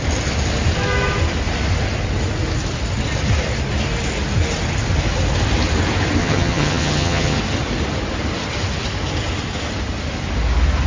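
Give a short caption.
City street traffic: cars passing on a wet road.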